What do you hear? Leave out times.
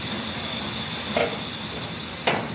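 Steady machinery rumble and hum aboard a docked car ferry.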